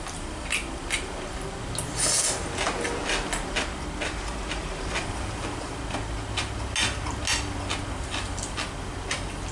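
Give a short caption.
Metal spoon clinking against a ceramic plate while eating.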